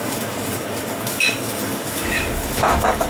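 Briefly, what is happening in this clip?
Metal spoon clinking against a glass bowl while scooping out spinach filling: a handful of separate clinks.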